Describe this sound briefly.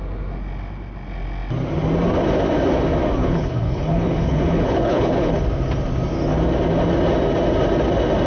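A four-wheel-drive vehicle's engine running.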